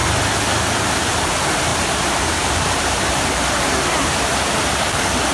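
Waterfall cascading over rocks into a pool: a steady rush of water.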